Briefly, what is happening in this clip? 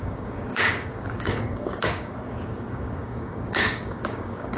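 Shetland sheepdog gnawing a cow horn chew: irregular sharp clicks and cracks of teeth on hard horn.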